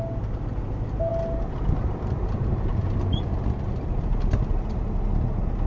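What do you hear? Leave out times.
Peterbilt 389's Cummins ISX15 diesel running under way, heard from inside the cab as a steady low drone over road noise.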